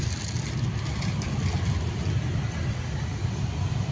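Steady low rumble of motor traffic on the street.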